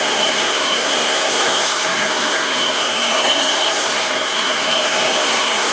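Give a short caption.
Shark Rotator Professional Lift-Away vacuum running with its pet power brush working a carpet: a steady rush of suction with a high whine that wavers up and down in pitch.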